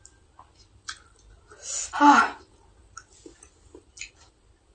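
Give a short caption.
Close-up eating sounds: faint chewing and small wet clicks of mouth and chopsticks.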